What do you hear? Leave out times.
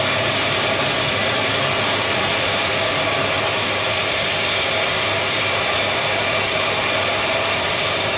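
Shipyard machinery running steadily and loudly: a constant hiss across the range over a faint low hum.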